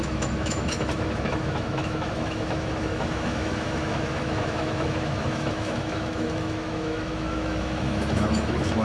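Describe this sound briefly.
A steady mechanical hum that holds a few even tones.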